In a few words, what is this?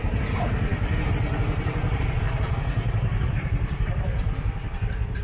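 motor scooter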